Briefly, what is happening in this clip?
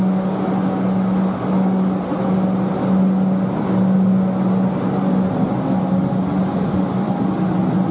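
Electric suburban train pulling out of the platform.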